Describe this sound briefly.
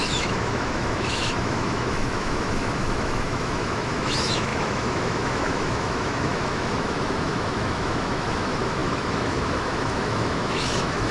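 Mountain stream rushing steadily over rocks.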